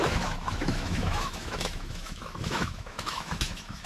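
Irregular rustling and scraping with some water splashing as a just-caught fish is handled and put down the hole in the ice, loudest about the first second.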